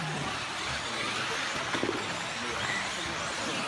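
Electric radio-controlled racing cars running on a carpet track: a steady blend of motor whine and tyre noise with faint rising and falling pitch as they accelerate and brake, and a couple of sharp knocks about two seconds in.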